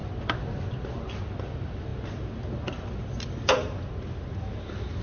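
A few sharp metallic clicks of hand tools on the exposed valve body of a Perodua Myvi's automatic gearbox, one about half a second in and the loudest about three and a half seconds in, over a steady low hum.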